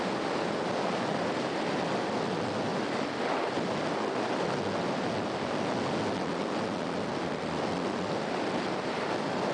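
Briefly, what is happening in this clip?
Steady rushing noise of a mountain bike ridden fast downhill on a gravel trail: tyres rolling over the gravel, mixed with wind on the bike-mounted camera's microphone.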